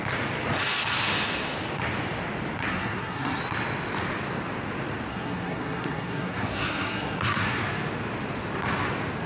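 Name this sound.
basketball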